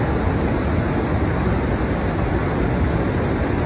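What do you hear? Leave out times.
Shallow river water rushing steadily over the steps of a stepped riverbed, a constant even rush with no breaks.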